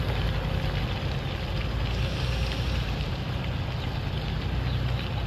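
A vehicle engine running steadily with a low rumble, under an even hiss of rain and wind on the microphone.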